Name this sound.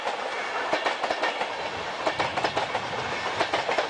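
train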